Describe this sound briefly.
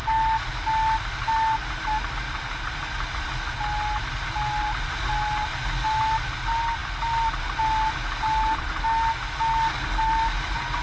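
Hang-glider variometer beeping steadily in short repeated pips.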